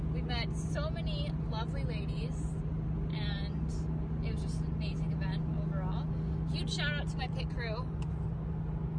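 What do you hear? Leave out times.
Loud, steady road and engine drone inside a 2017 Nissan 370Z's cabin at highway speed, with a constant low hum from its V6 and drivetrain; a woman talks over it throughout.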